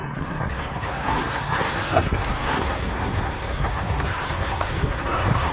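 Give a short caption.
Pangasius catfish splashing and churning at the pond surface in a feeding frenzy, with wind rumbling on the microphone.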